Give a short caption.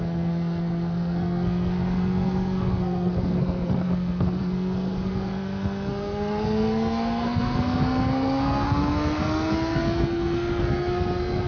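Sport motorcycle's engine heard from onboard at track speed.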